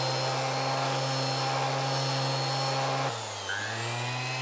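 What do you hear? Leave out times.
Handheld electric sander starting up and running steadily while it is pressed against a reinforced work-sock heel in an abrasion test.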